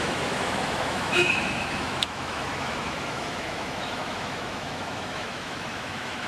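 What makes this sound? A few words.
background noise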